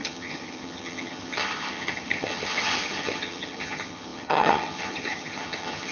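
A plate is set down hard on a kitchen counter with a single clatter about four and a half seconds in, among smaller handling clicks and rustles. A steady low hum runs underneath.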